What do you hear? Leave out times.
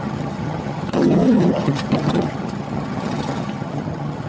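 Steady hiss of wind noise on the microphone.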